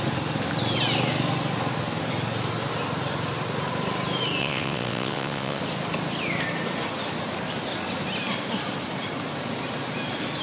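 Outdoor background with a steady low rumble, and a handful of short, high animal calls, each falling in pitch, spaced a couple of seconds apart.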